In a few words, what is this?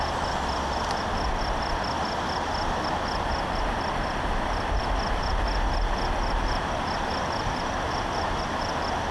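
insect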